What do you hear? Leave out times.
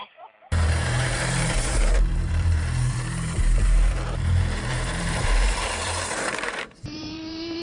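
Radio-controlled cars' motors revving, their whine rising and falling in pitch as they speed and slide, changing abruptly from one short clip to the next.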